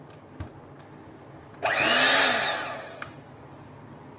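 Electric hand mixer running for about a second and a half, its whir rising and then falling in pitch, as its beaters mix milk into cake batter. Small clicks come before and at the end of the burst.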